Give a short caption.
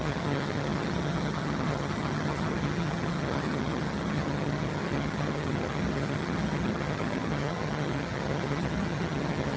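Steady rush of ocean surf breaking on a beach, mixed with wind on the microphone.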